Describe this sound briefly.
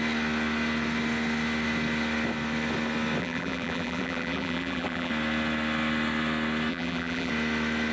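Motorboat engine towing a banana boat, running loud and steady at an even pitch, with wind buffeting the microphone.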